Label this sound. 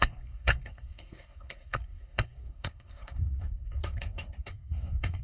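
clinking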